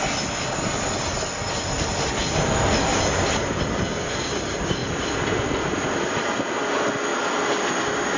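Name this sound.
train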